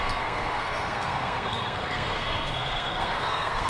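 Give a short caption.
Busy din of a large tournament hall during volleyball play: many voices chattering and calling, with sharp slaps of volleyballs being hit and bouncing on the floor.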